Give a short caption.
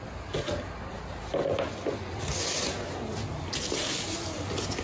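Rustling and rubbing of packaging wrap and cardboard as flat-pack cabinet panels are handled in their box.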